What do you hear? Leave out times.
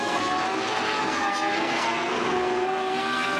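Several winged Lightning sprint cars' engines running at high revs, several engine pitches overlapping and rising and falling as the cars lap.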